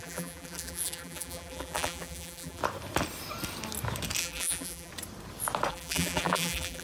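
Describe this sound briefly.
Teething Maltese puppy chewing and gnawing on a plush elephant toy: irregular soft crunches, crinkles and fabric tearing sounds, coming in clusters with short pauses between them.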